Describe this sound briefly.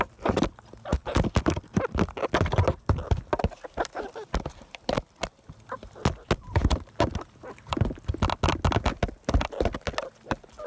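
Chickens pecking at cake right at the microphone: rapid, irregular sharp taps and knocks of beaks, with a few short clucks among them.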